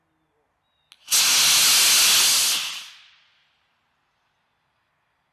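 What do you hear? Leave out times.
A 3/4-inch PVC sugar rocket motor with a washer nozzle firing on a static test stand.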